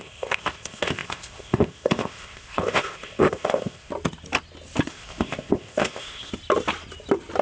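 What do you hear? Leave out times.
Wet clay being slapped into wooden brick moulds and the moulds knocked against sandy ground during hand-moulding of bricks, with several workers at it together.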